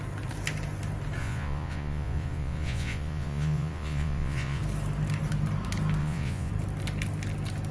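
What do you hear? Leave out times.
Gritty potting mix of volcanic rock and perlite being crumbled by hand off a tightly packed root ball, small pieces crackling and pattering into a plastic basin in scattered clicks. A steady low hum runs underneath.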